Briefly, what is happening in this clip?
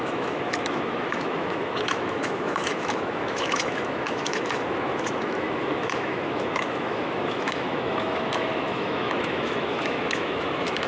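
Small waves lapping against harbour quay steps: a steady wash of water with many sharp, irregular clicks and pops.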